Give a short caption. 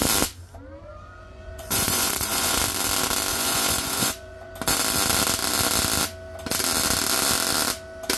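MIG welding arc from an Arccaptain MIG 200 crackling in separate runs on a motorcycle exhaust catalyst shell. There is one brief tack.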